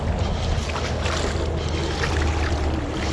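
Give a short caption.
Boots wading, kicking and stomping through a shallow stream, the water splashing and churning irregularly, over a low steady rumble: the stomping that drives fish toward a held scoop net.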